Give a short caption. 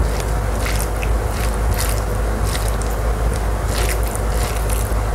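Close-up eating sounds of mutton curry and rice.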